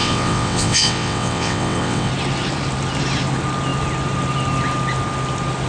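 A spoon clinks once, sharply, against a ceramic bowl about half a second in, over a low steady hum. Faint high chirps follow.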